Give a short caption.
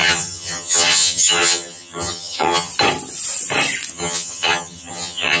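Chopped onions sizzling in hot oil on an iron tawa.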